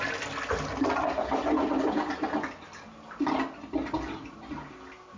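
A low-flow toilet using 1.28 gallons per flush, flushing. Water rushes for about three seconds, gives two short gurgles about three seconds in, then dies down.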